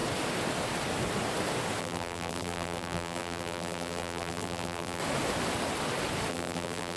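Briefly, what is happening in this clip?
Rocky mountain stream rushing over boulders in white-water rapids: a steady, loud rush of water.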